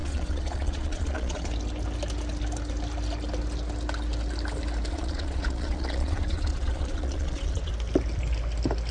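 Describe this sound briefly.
Steady trickling water with a faint steady hum, broken by a few sharp clicks.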